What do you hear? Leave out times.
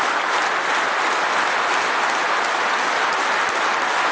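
A large audience applauding: many hands clapping in a dense, steady mass that holds at an even level throughout.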